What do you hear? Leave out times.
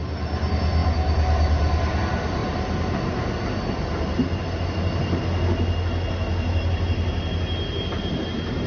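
Train passing close by on the track.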